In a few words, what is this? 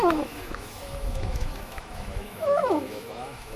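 animal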